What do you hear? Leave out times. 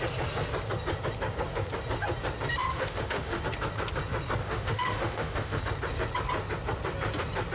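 Case steam traction engine working under load as it hauls a large gang plow: a steady rumble and steam hiss with the plow rattling, and a few sharp clicks late on.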